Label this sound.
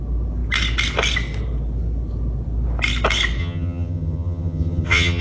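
parrot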